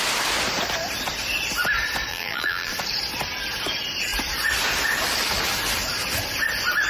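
Outdoor forest ambience: a short rush of noise at the start, then faint, short bird chirps, a few together about one and a half to two and a half seconds in and more near the end.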